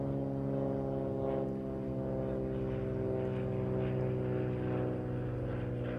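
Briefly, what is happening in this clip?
A steady engine drone that grows louder through most of the stretch, its pitch slowly falling.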